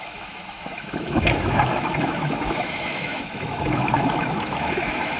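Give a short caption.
Scuba diver breathing through a regulator underwater, heard through the camera's waterproof housing.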